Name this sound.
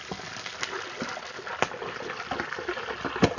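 hot oil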